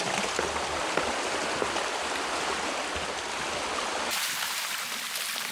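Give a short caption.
Seawater rushing and splashing over a rocky shore, a steady rush of noise.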